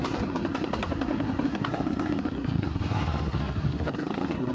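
Arctic Cat ATV engine running hard as the quad churns through deep mud, with a rapid clatter over the first couple of seconds; the revs drop a little under three seconds in and rise again near the end.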